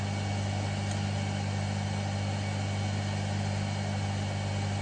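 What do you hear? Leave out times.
A steady low hum with strong, even lines near 100, 150 and 200 Hz, the pattern of mains-frequency electrical hum.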